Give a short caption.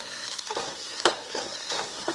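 Fried rice and diced steak sizzling in a pot on a camp stove while a wooden spatula stirs and scrapes through it.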